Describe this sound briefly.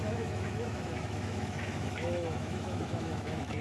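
Heavy diesel engine of a road roller running steadily, with a low, even hum that does not change.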